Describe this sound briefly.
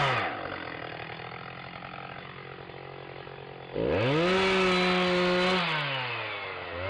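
Two-stroke chainsaw felling a large tree. It runs at high revs under load, its pitch sagging and recovering.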